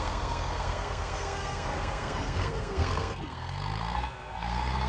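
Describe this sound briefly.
Farm tractor engine working hard as its front blade pushes earth, revving up and dropping back again and again, with a steady high whine over the engine.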